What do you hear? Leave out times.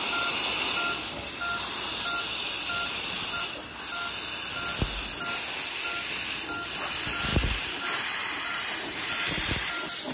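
British-built 15-inch narrow-gauge steam locomotive blowing off steam.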